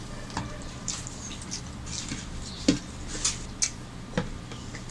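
Eating by hand: fingers scraping rice and curry across melamine plates, with soft wet smacks and chewing. Scattered small clicks, the sharpest about three seconds in and again a second and a half later.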